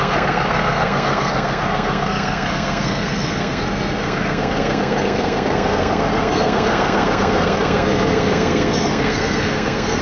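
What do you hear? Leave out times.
Diesel locomotive hauling coaches, its engine running steadily under power as it approaches.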